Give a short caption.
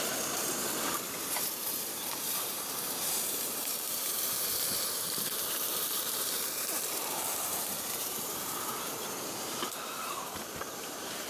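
Sausages sizzling in a lidded camping pan.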